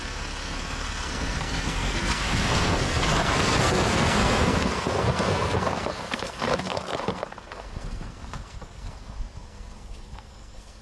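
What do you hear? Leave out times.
Land Rover Discovery 4 driving over an iced-over road, its tyres crunching through ice and splashing through water under a low rumble. The noise is loud with many sharp crackles.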